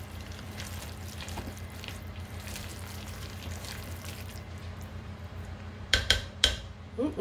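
Silicone spatula stirring and folding a thick, creamy shredded-chicken-and-cheese mixture in a ceramic slow-cooker crock: soft scraping and squishing over a steady low hum, with a few sharp knocks of the spatula against the crock a little before the end.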